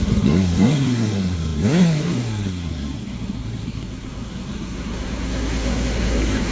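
Kawasaki ZX-6R 636's inline-four engine through a Laser aftermarket exhaust, idling and blipped twice in quick revs about a half and one and a half seconds in. It settles back to idle and cuts off suddenly about six and a half seconds in as it is switched off.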